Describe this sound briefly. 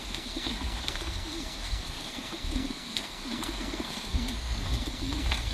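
A bird cooing in a run of repeated low notes, with a few sharp knocks.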